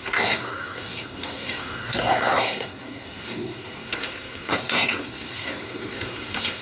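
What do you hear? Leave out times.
Steel spatula stirring and scraping masala-coated potatoes and green peas around a frying pan as they sauté in oil, over a soft sizzle. A few louder scrapes of the spatula against the pan stand out.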